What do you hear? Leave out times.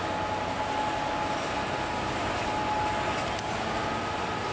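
Freight train of hopper wagons rolling past behind a Class 66 diesel locomotive: a steady rumble with wheels clicking over rail joints.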